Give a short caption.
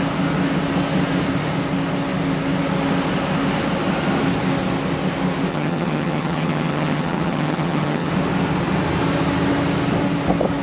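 Kenworth T680 tractor's PACCAR diesel engine running steadily at cruise with tyre and road noise, heard from inside the cab as an even, unbroken drone.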